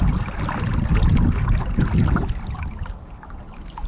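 Water splashing and trickling around a kayak and its paddle, over a low rumble of wind on the microphone that eases after about three seconds.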